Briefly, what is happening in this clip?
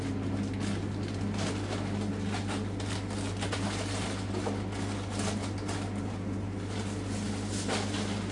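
Crinkly rustling of plastic shopping bags and snack-food packets being handled and bagged.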